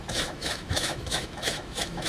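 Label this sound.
butter knife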